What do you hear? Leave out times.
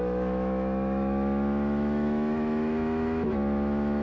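Yamaha R1 inline-four through an Akrapovic exhaust, riding under load. The engine note climbs in pitch and drops back several times.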